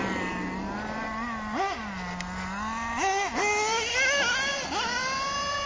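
Traxxas T-Maxx radio-controlled truck's two-stroke nitro engine revving with a high, whiny pitch. It falls back at first, rises sharply twice about one and a half and three seconds in, then climbs and holds high before dropping off just before the end.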